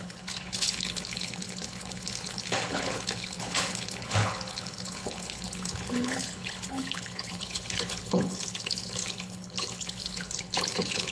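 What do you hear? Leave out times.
Hands sloshing and rubbing raw chicken hearts in a basin of water in a kitchen sink, with irregular splashing and dripping. There are a couple of sharper knocks against the basin.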